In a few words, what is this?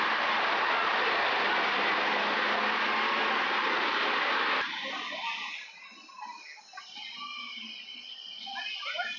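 monster truck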